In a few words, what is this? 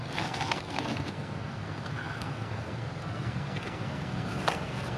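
dry leaves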